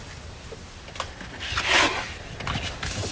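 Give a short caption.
Sheets of scrapbook paper rustling and sliding as a stack is handled and moved on a cutting mat.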